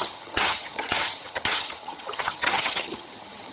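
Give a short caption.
A large knife striking green bamboo poles, splitting them lengthwise.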